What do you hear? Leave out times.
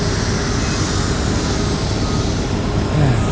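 Steady road noise of an e-bike ride in street traffic: a continuous rumble of wind and rolling tyres.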